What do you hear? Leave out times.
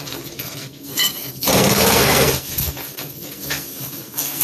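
Budgerigars feeding on a concrete floor: light pecking clicks and a few short, faint chirps.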